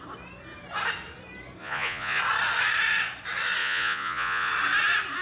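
Macaw screeching: harsh, loud calls, a short one at first and then three long ones in a row from about one and a half seconds in, each a second or more.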